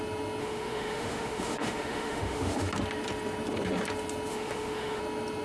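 Small clicks and rustles of a thin nickel strip and battery cells being handled and lined up on a workbench: one sharp click, then two short clusters a second or so apart. A faint steady electrical hum runs underneath.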